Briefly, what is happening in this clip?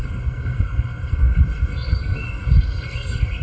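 A bird sings a series of quick repeated chirps.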